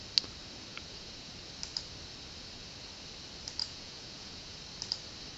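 A handful of faint computer mouse clicks, mostly in quick pairs about two seconds apart, over near-silent room tone.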